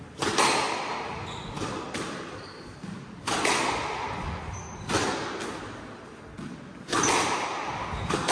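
Squash rally: the ball cracking off rackets and walls about every one and a half seconds, each hit echoing around the enclosed court.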